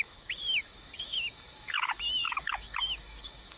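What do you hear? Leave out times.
Cuckoo chick begging in the nest.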